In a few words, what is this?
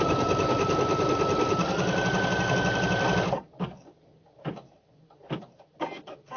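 embroidery machine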